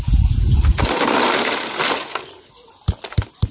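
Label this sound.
chilies on tray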